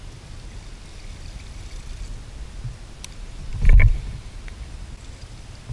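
Kayak on calm water: faint lapping and hull noise, then one loud low thump on the kayak about four seconds in.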